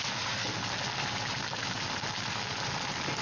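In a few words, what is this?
frying food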